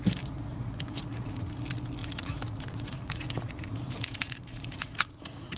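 Irregular small crackles and ticks as the thin foil heat shield and shattered display layers of a Samsung Galaxy S5 are peeled up by hand, over a steady low hum.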